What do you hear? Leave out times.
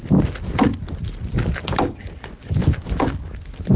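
Axe slash-scoring a log.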